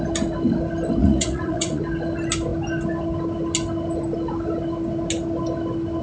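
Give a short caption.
Cabin noise inside a jet airliner taxiing: a steady low hum with fainter steady tones above it, and about six sharp clicks scattered through it.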